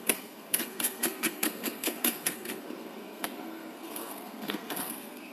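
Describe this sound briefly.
Test leads and their plugs rattling and clicking as they are handled and connected at a handheld three-phase energy meter field calibrator.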